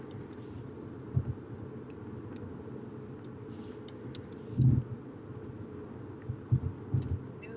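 Scattered faint clicks from a computer mouse and keyboard while text is cut and pasted, with a few dull low thumps; the loudest thump comes just before five seconds in.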